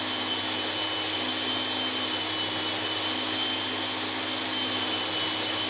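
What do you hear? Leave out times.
Belt sander running steadily with a vacuum pulling on its dust hose, a high whine over the hum, as small wooden handles are sanded on the belt; a lower note comes and goes.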